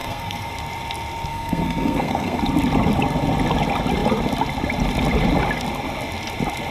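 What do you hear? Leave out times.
Scuba diver breathing out through a regulator underwater.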